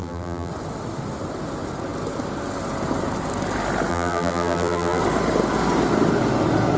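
Backhoe loader's diesel engine running as it drives up on a wet road and passes close by, with tyre noise, growing louder from about three and a half seconds in and loudest near the end.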